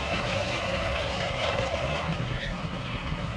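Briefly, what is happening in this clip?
Claas Xerion 4000 tractor running steadily under load while pulling a Lemken Azurit precision planter, with a steady whine over the engine's rumble. The sound shifts abruptly a few times.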